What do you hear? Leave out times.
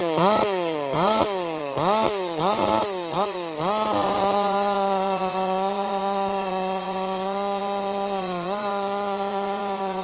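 Jonsered 2149 two-stroke chainsaw, a 50cc racing build, blipped to high revs about half a dozen times in quick succession.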